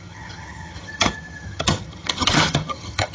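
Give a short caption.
Irregular sharp clicks and knocks of screws and the UPS's plastic case being handled while a couple of case screws are put back in.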